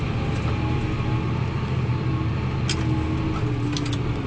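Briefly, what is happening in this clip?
Tractor engine running steadily, heard from inside the cab, with a few light clicks along the way.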